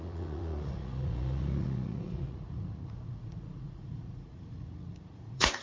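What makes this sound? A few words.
air rifle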